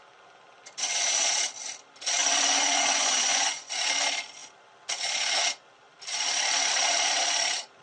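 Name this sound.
wood lathe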